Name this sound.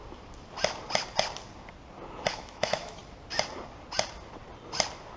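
footsteps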